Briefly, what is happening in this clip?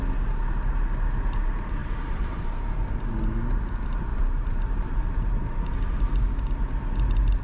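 Steady road and engine noise of a car driving at motorway speed, heard from inside the cabin: a continuous low rumble of tyres on the road.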